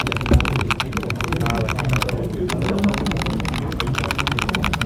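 Mechanical keyboard with a metal plate being typed on rapidly, giving a dense clatter of key clicks with a brief pause about two seconds in. Faint crowd chatter runs underneath.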